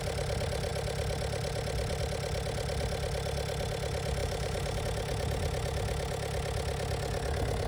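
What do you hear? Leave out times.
Harlan HTSX50 tow tractor's Deutz F4M2011 four-cylinder diesel idling steadily.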